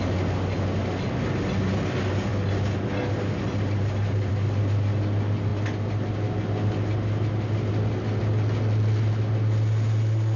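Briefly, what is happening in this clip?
Diesel engine of an M62Ko freight locomotive running under load, heard from the cab.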